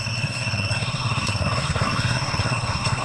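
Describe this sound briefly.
Steady high-pitched insect drone, one unbroken buzzing tone with overtones, over a low outdoor rumble.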